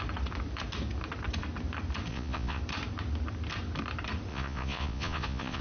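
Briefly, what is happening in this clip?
Screwdriver turning the retaining screws of a wall outlet.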